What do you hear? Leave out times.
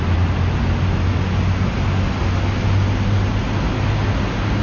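Steady low rumble of street traffic, with no distinct events.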